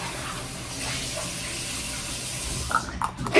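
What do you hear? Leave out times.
A steady background hiss.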